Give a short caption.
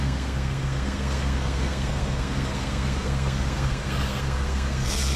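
Fishing boat's engine running steadily offshore: a low hum under a constant rushing wash of water and wind noise.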